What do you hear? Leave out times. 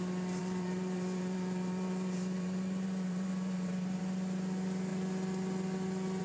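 A 1974 Wayne wood chipper running steadily at constant speed with nothing being fed in, a loud, even engine hum with no load changes.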